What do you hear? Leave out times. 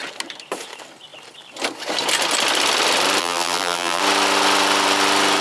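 A Craftsman push mower's 4-horsepower Tecumseh engine is pull-started: a couple of yanks on the recoil starter.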